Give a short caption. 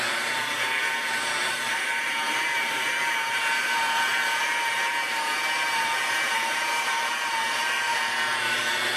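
A few light taps.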